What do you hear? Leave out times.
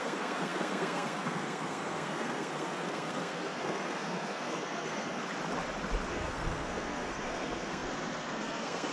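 Steady rushing of a creek flowing over a shallow rocky riffle.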